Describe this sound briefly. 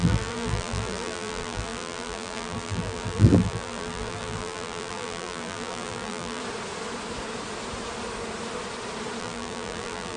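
Honeybees buzzing around their hive entrances: a steady hum.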